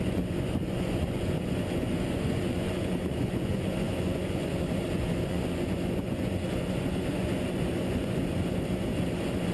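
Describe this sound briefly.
Pegasus Quik flexwing microlight's Rotax 912 engine and propeller droning steadily at cruise power, with wind rushing over the microphone.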